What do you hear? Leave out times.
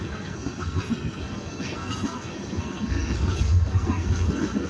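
Freight train tank cars rolling past.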